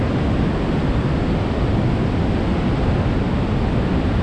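Steady rushing noise of Augrabies Falls on the Orange River in flood, a large volume of water pouring over the rock cliffs.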